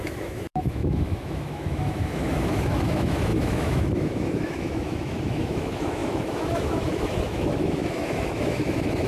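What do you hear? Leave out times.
Sea waves washing and breaking, with wind buffeting the microphone as a continuous rumble.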